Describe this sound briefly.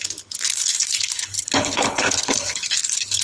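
Mustard seeds crackling and popping in hot oil as a tempering, with dried red chillies frying alongside: many sharp pops over a hiss.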